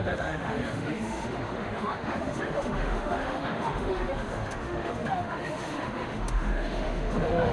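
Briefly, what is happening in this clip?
A crowd of people chatting all at once in a packed room: a steady babble of overlapping voices with no single speaker standing out.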